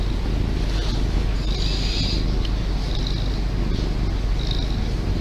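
Domestic cat purring faintly, the purr swelling and fading about every second and a half with its breaths.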